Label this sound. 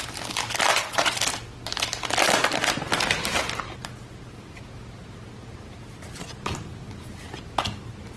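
booster pack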